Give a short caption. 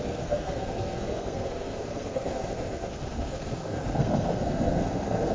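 Muffled underwater sound heard through a camera housing.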